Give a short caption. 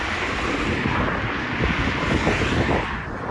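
Wind buffeting the microphone.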